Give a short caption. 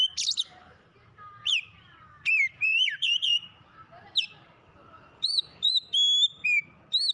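Oriental magpie-robin singing in full voice: loud, varied whistled phrases with quick rising and falling slurs, in bursts separated by short pauses.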